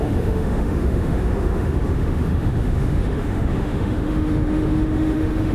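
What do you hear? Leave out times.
Yamaha RD350 (Rajdoot RD350 High Torque) air-cooled two-stroke twin running under way, heard from a motorcycle riding alongside and mixed with that bike's own engine and road noise. The exhaust note holds steady, its pitch drifting gently up and down with the throttle.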